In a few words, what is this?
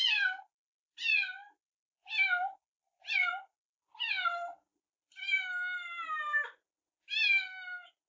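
cat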